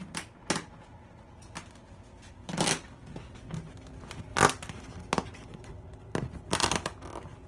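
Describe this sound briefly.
Umbrella cockatoo chewing and tearing at a wall mural with its beak: irregular crunches and clicks with a few longer rips.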